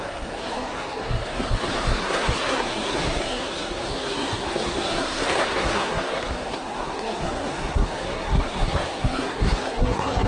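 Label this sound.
ocean waves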